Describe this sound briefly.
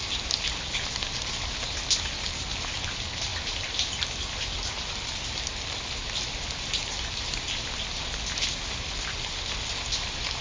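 Steady rain falling.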